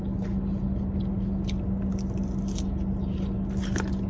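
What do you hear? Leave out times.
Close-up mouth sounds of chewing and biting into breaded fried Buffalo Blasts, with irregular crunches and wet clicks, over a steady low hum.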